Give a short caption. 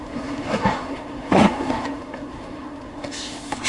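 Rustling and handling noises of people shifting about inside a small tent.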